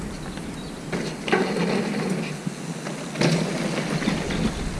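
Mountain bike rolling past on a dirt trail: tyre noise on loose dirt, with a few short rough bursts and getting louder near the end.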